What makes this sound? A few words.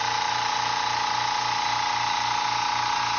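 air compressor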